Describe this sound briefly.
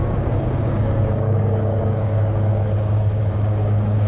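HAL Dhruv Advanced Light Helicopter running steadily overhead: a loud, even beat of the main rotor with a steady high whine on top.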